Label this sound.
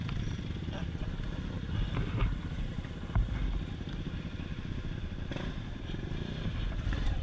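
dirt bike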